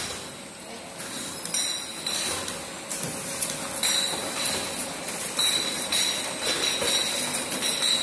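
Automatic bottle labeling machine running: a steady mechanical hum with a high whine that comes and goes, and glass bottles clinking irregularly as they pass through it.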